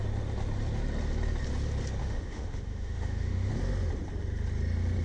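BMW F800GS motorcycle's parallel-twin engine running as the bike rides along a rough dirt road, heard from the onboard camera, with two short dips in level.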